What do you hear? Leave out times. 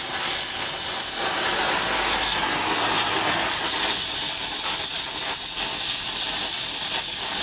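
Gas brazing torch flame hissing steadily while it heats a bicycle frame's bottom bracket joint for brazing with filler rod.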